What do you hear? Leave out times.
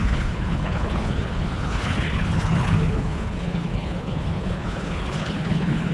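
Steady low rumble of a car being driven, engine and tyre noise on the road, with a few swells of hiss from passing vehicles.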